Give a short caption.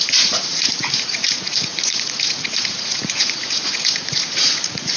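Prairie dog chewing a carrot.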